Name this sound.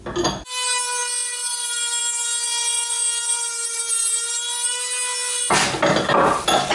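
rotary tool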